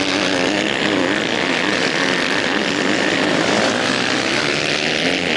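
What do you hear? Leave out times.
Several motocross motorcycle engines racing on a dirt track, revving up and down through the gears as bikes pass one after another, with pitches sliding up and down as they go by.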